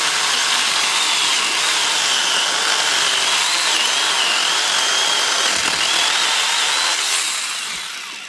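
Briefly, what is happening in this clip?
Saker cordless mini chainsaw running.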